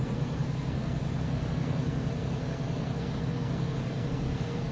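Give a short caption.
Semi-truck diesel engine heard from inside the cab, a steady low drone as the truck rolls slowly at an even speed.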